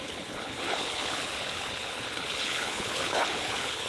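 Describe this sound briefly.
Beef frying hard in fat in a kazan sizzles as julienned carrots are tipped in to start the zirvak.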